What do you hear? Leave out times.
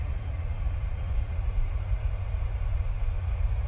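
Loud, deep, steady rumble that holds throughout.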